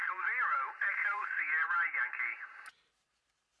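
A distant amateur station's voice answering over HF single-sideband, heard through the Xiegu X6100 transceiver's speaker: thin, narrow radio speech that stops about three seconds in.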